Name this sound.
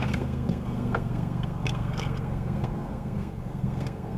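car crash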